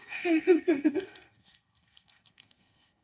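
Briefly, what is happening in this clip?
Black rubberised Flex Tape being stretched and pressed over the cork of a glass bottle: faint sticky peeling, rustling and small ticks.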